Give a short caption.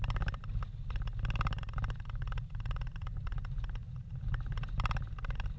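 Cabin noise of a vehicle driving on a dirt road: a steady low rumble of engine and tyres, broken by frequent small knocks and rattles as it goes over bumps.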